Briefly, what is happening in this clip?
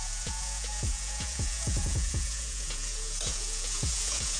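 Metal spoon scraping and clinking against a metal kadai as a paneer and vegetable filling is stirred, over a steady sizzle of frying.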